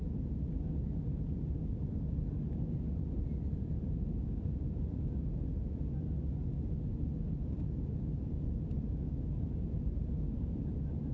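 Airbus A320 cabin noise in the climb after takeoff: the steady low drone of the jet engines and rushing air, heard from a window seat inside the cabin.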